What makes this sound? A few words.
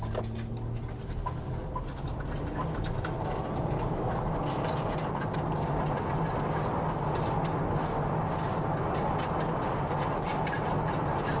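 car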